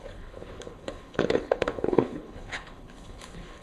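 Hand-handling noise on a work table: a quick cluster of small clicks and rustles about one and a half seconds in, lasting under a second, then a few scattered light ticks.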